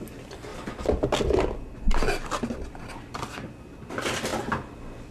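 Cards and plastic card holders being handled on a table: scattered small clicks, taps and brief rustles as cards are slid into thick top loaders.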